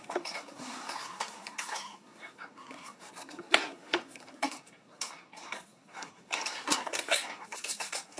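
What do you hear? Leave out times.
Tools working hardwood: irregular sharp clicks and knocks.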